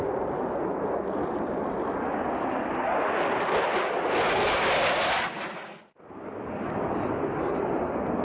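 F-15 Eagle fighter jet's twin jet engines roaring as it flies low past, the roar growing harsher from about two and a half seconds in as the jet comes closest. Around five and a half seconds in, the sound drops away abruptly almost to nothing, then the roar fades back in.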